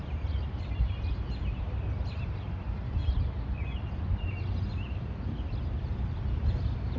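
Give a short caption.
Small birds chirping in short, irregular calls over a low, steady background rumble.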